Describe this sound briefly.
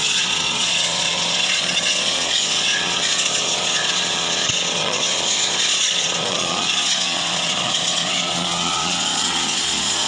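Backpack brush cutter engine running hard without a break, its pitch rising and falling as the blade cuts through dense ferns and scrub.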